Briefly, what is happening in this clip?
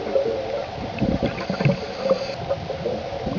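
Underwater ambience on a scuba dive: scattered clicks and crackle over a steady low hum.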